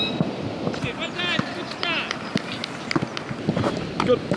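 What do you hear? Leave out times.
Footballs being struck and caught by goalkeepers: a few scattered sharp thuds, with birds chirping in the background.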